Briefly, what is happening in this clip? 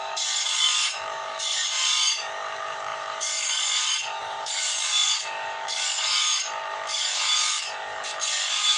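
Electric motor with an abrasive grinding disc on its shaft, sharpening a long sawmill saw blade tooth by tooth.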